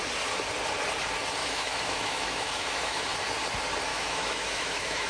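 Bone-in meat frying in a pot with onions and nihari masala, giving a loud, steady sizzle.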